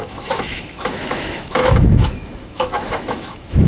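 Thin aluminum side cap trim handled and fitted together by hand: the sheet metal scrapes and rubs, with light clicks and two dull knocks, one about two seconds in and one near the end.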